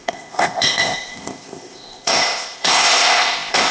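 A steel ring clinks as it is set on the axle bearing housing, then three hard hammer blows strike it, each ringing on, driving against a Ferguson TE20 rear axle bearing already fully seated in its housing. The hard, sharp ring of the blows is the sign that the bearing is home.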